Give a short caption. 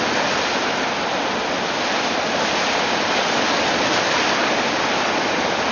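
Ocean surf.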